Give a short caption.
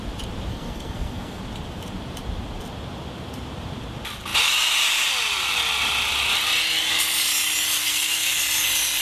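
Work Sharp Ken Onion belt sharpener switching on and running, its narrow abrasive belt grinding a wooden knife handle with a steady motor whine and a high rasping hiss.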